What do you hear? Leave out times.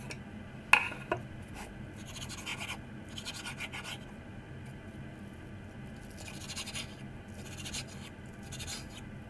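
Chef's knife cutting an egg omelette into strips on a wooden cutting board: soft, scattered cuts and scrapes.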